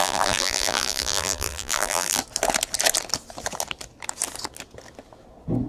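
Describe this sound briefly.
Foil wrapper of a trading card pack being torn open and crinkled by hand.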